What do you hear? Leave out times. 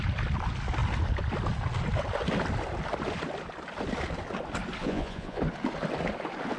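Water sloshing and splashing with wind buffeting the microphone.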